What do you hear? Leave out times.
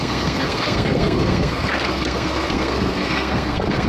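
A parked KamAZ truck's diesel engine running at idle, getting steadily louder, with a few sharp knocks.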